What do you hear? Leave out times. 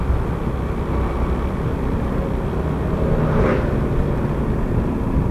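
Honda Supra X125 FI motorcycle being ridden: its single-cylinder engine running steadily under a constant rush of road and wind noise.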